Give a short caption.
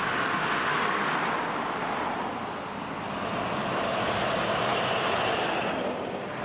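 Road traffic passing close by.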